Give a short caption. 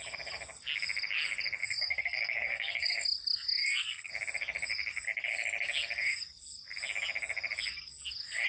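A chorus of frogs calling in repeated pulsed bursts over a steady, high-pitched trilling of crickets.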